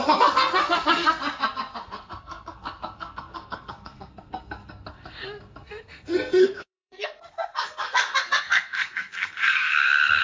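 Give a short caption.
People laughing hard, in quick repeated pulses.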